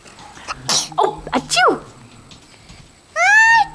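High-pitched squeals and vocal noises from a small child: a sharp burst about a second in, a few short sliding squeaks, then one longer arched squeal near the end.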